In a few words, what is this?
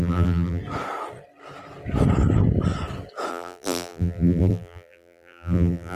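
breathing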